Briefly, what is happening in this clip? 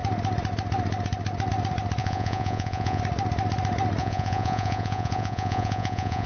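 Small air-cooled OHV stationary petrol engine running steadily on a naphtha-and-alcohol cleaning solvent instead of petrol.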